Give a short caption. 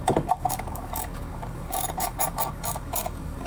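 Bolts and nuts being fitted to a 3D-printed plastic pulley on a mini bike's rear wheel: scattered clicks and knocks of hardware being handled.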